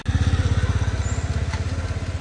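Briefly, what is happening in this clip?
Motor scooter engine idling with a steady, fast low pulse.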